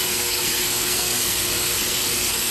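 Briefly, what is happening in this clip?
Steady hiss of cold cryogen vapour venting from frosted lines during a dilution-refrigerator cool-down.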